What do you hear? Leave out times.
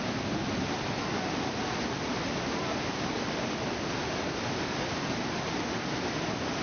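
Waterfall water pouring and splashing over rocks at close range: a loud, steady rush with no breaks.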